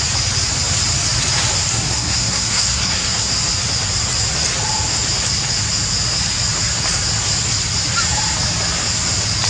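Steady insect chorus, a continuous high buzz, over a low rumble, with a couple of faint short calls about four and a half and eight and a half seconds in.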